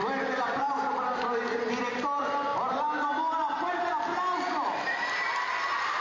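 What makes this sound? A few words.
crowd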